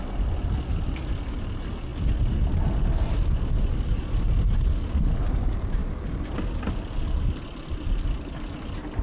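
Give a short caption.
Wind buffeting the microphone while riding a bicycle along a path: a loud, uneven low rumble.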